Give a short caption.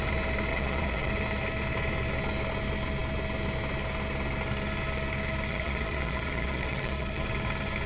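Helicopter in flight.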